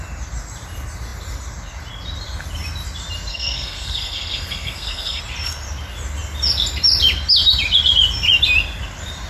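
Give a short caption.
Woodland birdsong with faint footsteps on a dirt path over a steady low rumble.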